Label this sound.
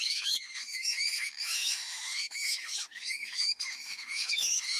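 lorikeet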